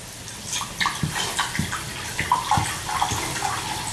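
Seltzer water poured from a plastic bottle into a glass bowl, splashing unevenly, with a few deep glugs from the bottle about one to three seconds in.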